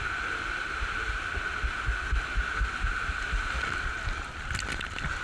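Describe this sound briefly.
Foam mat sliding down a water-slide flume: rushing water with a steady hiss and frequent sharp knocks as the mat bumps along the slide.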